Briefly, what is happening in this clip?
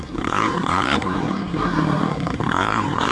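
Quad bike engine revving hard, its pitch sweeping up and down over and over as the throttle is worked while riding fast, with wind rushing over the microphone.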